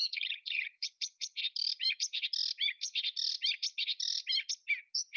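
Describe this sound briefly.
Marsh warbler singing: a long, fast, varied run of rapid chattering and whistled notes.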